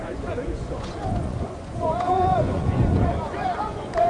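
Indistinct shouting and calls from several voices of players and coaches on an outdoor football practice field, over a low rumble of field noise, with a few short sharp cracks in the second half.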